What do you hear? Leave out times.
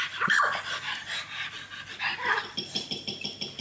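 Australian Terrier squeaking instead of barking.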